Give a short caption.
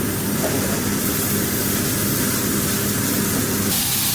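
Meatball patties sizzling in oil in a hot frying pan, over a steady low hum.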